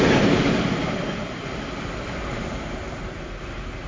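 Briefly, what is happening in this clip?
ST44 (Soviet-built M62) diesel locomotive passing close by and pulling away.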